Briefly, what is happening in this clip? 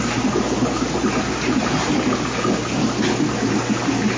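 Aquarium filtration running: a steady rush of moving water in the tank, with a steady low pump hum underneath.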